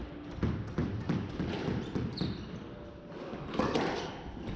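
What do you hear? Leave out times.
Squash rally.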